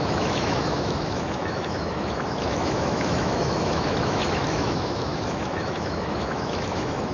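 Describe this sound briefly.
Steady rushing outdoor ambience with faint, short high chirps scattered through it.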